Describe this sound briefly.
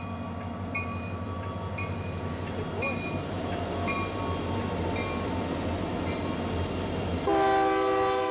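Union Pacific freight train with three diesel locomotives passing close by: engine rumble.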